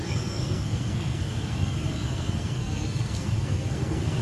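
Steady low background rumble, with a few faint short high-pitched tones and a couple of light clicks about three seconds in.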